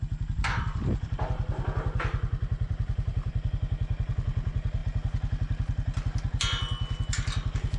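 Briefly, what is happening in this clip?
ATV engine idling steadily while a tube-steel farm gate is swung shut and fastened with a chain and hook, with several sharp metal clanks and rattles.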